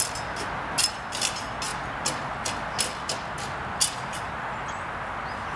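A broom scratching across dry grass and litter in short, irregular strokes, which stop about three and a half seconds in, over a steady background hiss.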